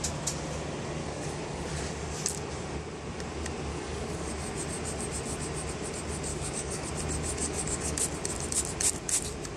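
Snap-off utility knife working on a Marinite calcium-silicate insulation board: a quick run of clicks at the start, then fast, evenly spaced scraping clicks as the blade cuts into the board, with a few louder scrapes near the end. Under it all, a steady low rumble and hum.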